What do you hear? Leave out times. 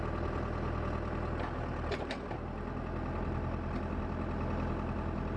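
Ford 555D backhoe's four-cylinder diesel engine running steadily.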